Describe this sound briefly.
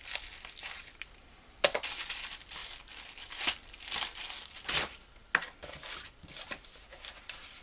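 Plastic bags crinkling and cardboard packaging rustling and tearing as a power-tool kit is unpacked by hand, with frequent irregular clicks and knocks.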